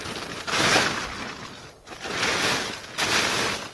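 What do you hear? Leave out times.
Tarp and groundsheet rustling and crumpling as they are handled, with feet shifting on snow, in uneven swells and lulls.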